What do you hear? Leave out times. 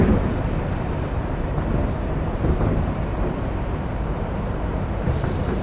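Wind rumbling on the microphone over a steady low outdoor rumble across the water.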